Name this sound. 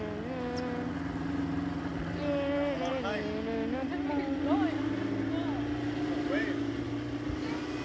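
boat engine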